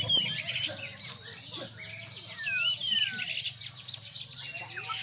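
White-rumped shama (Bornean murai batu) singing: a fast run of clear whistled notes that slide up and down, one phrase tumbling into the next.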